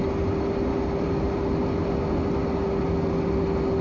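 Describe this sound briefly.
Van engine and road noise heard from inside the cab while driving, with a whining tone that rises and falls in pitch. This is the laboured engine noise that comes with the van's low power when accelerating below about 30 mph, a fault that is not yet diagnosed.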